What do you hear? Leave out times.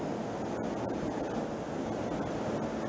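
Tokyo Metro subway train pulling into an underground station platform: a steady, loud rumble of wheels and motors on the rails.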